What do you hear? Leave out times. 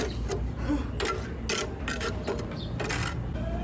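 Steel mason's trowel working mortar on concrete hollow blocks.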